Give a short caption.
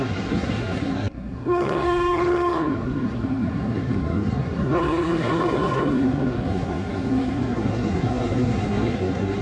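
Diesel-hauled passenger train running past close by, with a steady rumble and clatter of wheels over the rails.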